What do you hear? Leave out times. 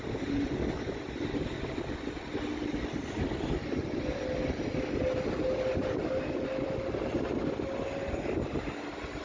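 Jet aircraft engine noise.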